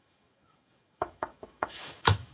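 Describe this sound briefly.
Knocking on a door: four quick raps.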